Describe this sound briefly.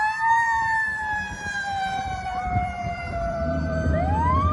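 Several fire truck and police sirens sounding at once as the vehicles drive past, their wails overlapping in pitch sweeps that rise and fall, some tones falling slowly.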